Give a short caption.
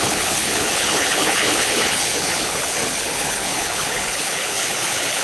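A pressure washer's high-pressure water jet rinsing foam and wheel cleaner off a car's alloy wheel and bodywork: a steady hiss of spraying water.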